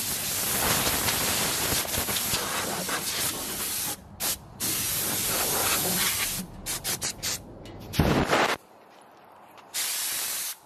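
Compressed-air blow gun hissing as it blows off a band sawmill: one long blast of about five seconds, a short pause, a second blast of about two seconds, then a string of short quick bursts and a last blast near the end.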